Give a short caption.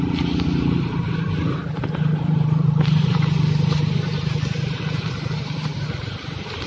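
Engine of a small mini pickup truck driving by.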